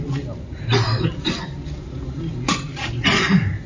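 Scattered voices and a cough from people courtside, with a few short clicks; the sharpest comes about two-thirds of the way through.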